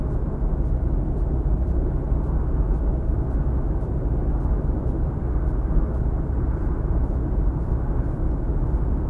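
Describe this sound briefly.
Steady low rumble of road and engine noise inside a Honda Fit cruising at expressway speed, even throughout with no gear changes or other events.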